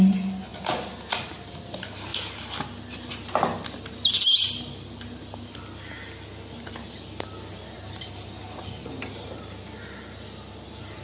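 Hands handling a plastic blush-and-highlighter palette and its packaging: scattered clicks and taps of hard plastic, with a brief sharp rustle about four seconds in, then quieter fiddling as the palette is opened.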